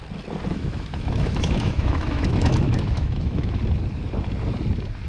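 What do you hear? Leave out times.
Wind buffeting an action camera's microphone while a Vitus Sommet full-suspension mountain bike rolls fast down a grassy dirt trail, with tyre rumble and the bike clattering over bumps.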